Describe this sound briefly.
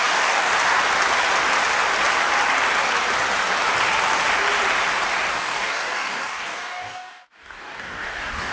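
Concert hall audience applauding steadily.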